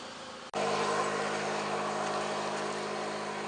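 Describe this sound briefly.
A motor vehicle's engine idling with a steady, unchanging hum.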